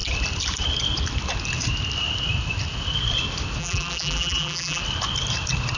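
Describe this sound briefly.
Opossum chewing seed and corn from a feeder tray: irregular sharp crunching clicks.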